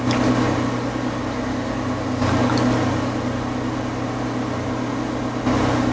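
Steady low hum, broken three times, near the start, about two and a half seconds in and near the end, by short bursts of handling noise with small metallic clicks as an Allen wrench and a hand wheel are worked on a mill's lead screw.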